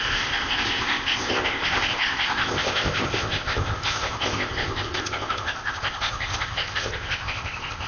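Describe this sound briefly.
French bulldog panting fast and noisily, the heavy breathing of a short-nosed breed.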